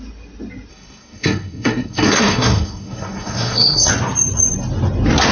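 London Underground 1972-stock train's air and brake equipment as the train recharges after passing a signal at danger: after a quiet start, a low rumble sets in and loud hisses of air burst out twice, with a brief high whistle between them.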